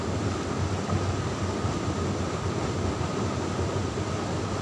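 Steady rush of a shallow stream running over rocks, an even noise with no breaks.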